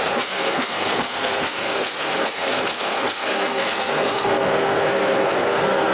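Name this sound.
forging hammer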